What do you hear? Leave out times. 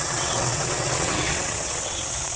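Outdoor ambience.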